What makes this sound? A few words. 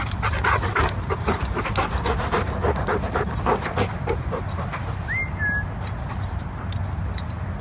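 dog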